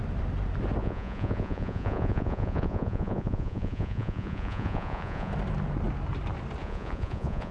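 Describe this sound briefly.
Vehicle horns honking.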